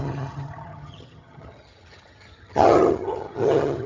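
Bengal tiger giving two short, loud roars about a second apart, near the end, from close behind the cage bars.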